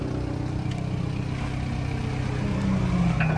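Subaru Sambar kei truck's small engine running steadily at idle, with one sharp knock about a third of half a second in. Near the end the engine note grows louder and its pitch sags a little.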